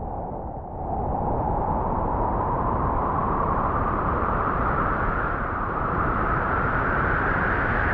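A loud, steady rushing noise that cuts in suddenly just after the start and slowly rises in pitch.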